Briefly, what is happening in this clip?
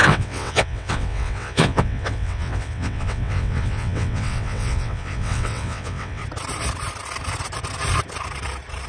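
Colored pencils scratching on paper in short strokes, with a few light clicks and taps between them.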